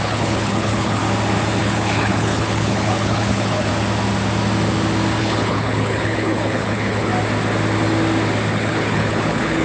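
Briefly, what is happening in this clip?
Steady hum of running industrial machinery: several low tones held over a hiss.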